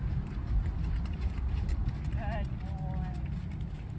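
Hoofbeats of a trotting ex-racehorse on sandy arena footing, under a low rumble of wind on the microphone.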